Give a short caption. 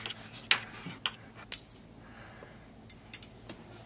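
A utensil clinking and scraping on a small ceramic plate as powdered medicine is mixed into wet dog food, in many short irregular clinks.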